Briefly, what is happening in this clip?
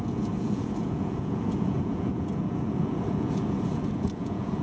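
Inside a moving car: a steady low rumble of the engine and tyres on asphalt.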